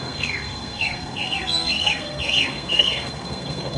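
A bird calling: a quick run of short, downward-slurred chirps, about three a second, loudest in the middle, over a steady low hum.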